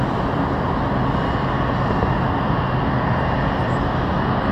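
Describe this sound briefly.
Jet engines of a twin-engine Boeing 767 on final approach: a steady rushing rumble with a faint whine.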